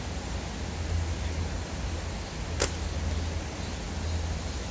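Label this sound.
slingshot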